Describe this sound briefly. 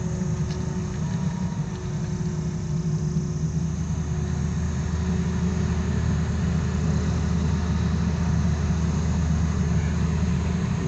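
Tata Hitachi excavator's diesel engine running steadily under work.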